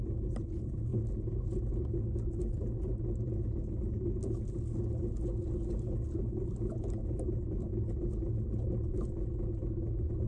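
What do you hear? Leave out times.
Outrigger fishing boat's engine running steadily while the boat is under way, a continuous low drone with no change in speed.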